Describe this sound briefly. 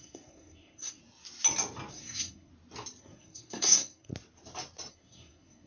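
Glasses and small dishes clinking and knocking against a dishwasher's wire rack as it is loaded by hand: scattered clinks and short clatters.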